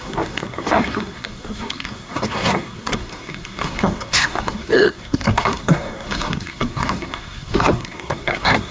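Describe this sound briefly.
Footsteps crossing a footbridge of bamboo poles, the poles knocking and clattering irregularly underfoot.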